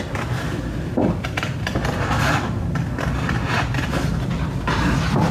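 Small scissors snipping through cardstock, a scattering of faint short snips with soft paper handling as the sheet is turned.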